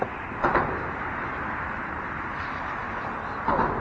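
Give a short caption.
Steady rush of road traffic on the bridge overhead.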